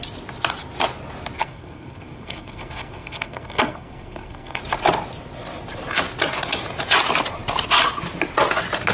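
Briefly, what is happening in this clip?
Hands unpacking a cardboard accessory box and handling a plastic phone case: irregular sharp clicks and taps with rustling of card and plastic.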